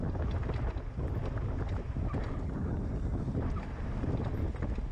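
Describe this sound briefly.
Wind buffeting a helmet camera's microphone, with the rumble and rattle of a mountain bike's tyres and frame on a rough dirt trail during a fast descent.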